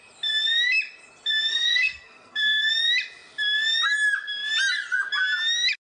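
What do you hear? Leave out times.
Bald eagle calling.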